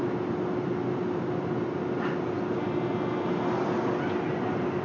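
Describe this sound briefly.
Inside a Manyosen MLRV1000 low-floor tram at a stop: the steady hum of the car's equipment with one even tone.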